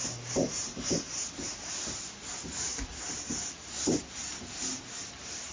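Whiteboard duster rubbing across a whiteboard in quick repeated wiping strokes, about two or three a second, faint, with a few soft knocks along the way.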